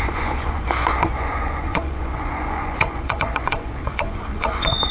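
A piezo beeper on an ATV safety strobe gives one short, high beep near the end, the first of its intermittent warning beeps. Before it comes a string of sharp, irregular clicks.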